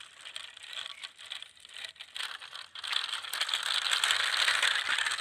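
Plastic toy trucks rattling and clicking over rough concrete, then a louder gritty rolling hiss from about two and a half seconds in.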